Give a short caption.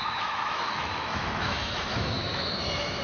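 An indoor basketball game on a hardwood court: a ball bouncing, high sneaker squeaks and players' voices echoing in a large gym.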